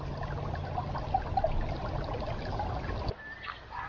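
Shallow stream water running and gurgling around a rock. Near the end the water sound cuts off and a rooster starts to crow.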